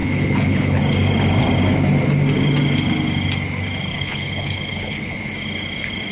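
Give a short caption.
A steady chorus of trilling insects.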